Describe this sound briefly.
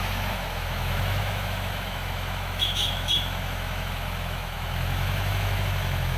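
Sonalika Tiger tractor's diesel engine running steadily under load while it drives a rotavator through the soil.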